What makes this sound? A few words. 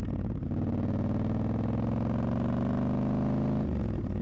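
motorcycle engine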